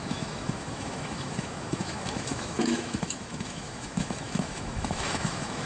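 Hoofbeats of a Trakehner gelding cantering on sand arena footing: irregular dull thuds, with one much louder thump a little before three seconds in.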